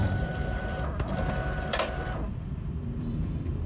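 HP ScanJet 2500 f1 scanner's motor running with a steady whine, then a single sharp click about two seconds in, after which the whine stops.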